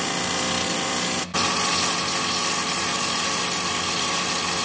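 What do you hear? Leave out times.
Handheld pneumatic tool running steadily against the steel of a truck steering knuckle.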